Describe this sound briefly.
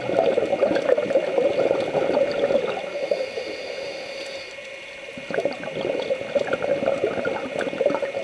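Scuba diver breathing through a regulator underwater: long stretches of bubbling exhalation, about four of them, separated by quieter pauses for the inhale.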